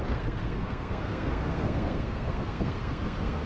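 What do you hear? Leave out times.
Steady wind buffeting the microphone, over the wash of surf breaking on a rocky shore.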